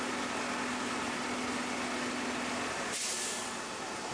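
A fire truck's diesel engine runs steadily, with a steady hum that drops out a little before three seconds in. Right after it comes a short, sharp hiss of escaping air.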